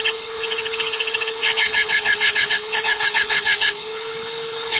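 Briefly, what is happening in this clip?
Small electric rotary tool (mini drill) engraving a stone slab. The motor gives a steady high whine, and the bit makes rapid scratchy ticking in short bursts as it cuts.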